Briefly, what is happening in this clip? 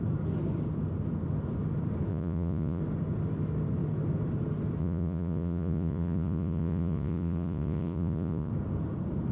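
Steady engine drone and road noise inside a moving vehicle.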